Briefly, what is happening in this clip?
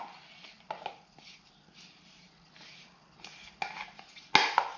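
Kitchen utensils and containers being handled: irregular sharp clicks and taps, with several stretches of dull low thumps.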